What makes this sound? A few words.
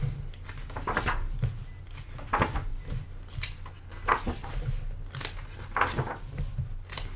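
book pages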